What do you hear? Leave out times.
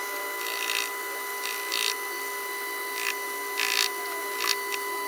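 Proxxon PD250/E mini lathe making a steady electric whine.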